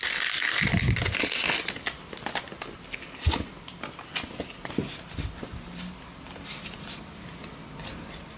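Foil booster-pack wrapper crinkling loudly for about two seconds, then scattered soft clicks and rustles of trading cards being handled.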